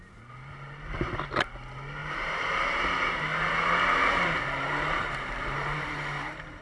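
Lada Niva (VAZ-2121) engine revving under load as it drives through mud close past, its pitch wavering and lifting. There is a sharp knock about one and a half seconds in, then a loud rushing noise of tyres churning mud through the middle.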